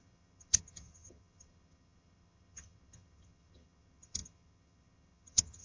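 Scattered single clicks of a computer mouse, a handful spread unevenly, the sharpest just under a second in and near the end, over a faint steady low hum.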